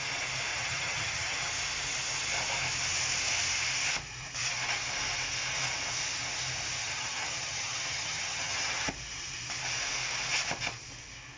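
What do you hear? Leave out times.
Handheld plasma cutter cutting metal.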